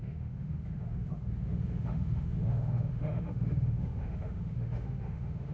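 Street noise: a heavy, steady low rumble with distant voices calling out, loudest around the middle.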